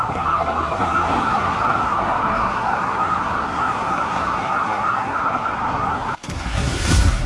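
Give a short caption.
Fire engine siren on a turning-out emergency vehicle, heard over traffic noise.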